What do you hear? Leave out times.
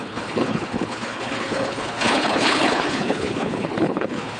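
Diesel machinery running steadily.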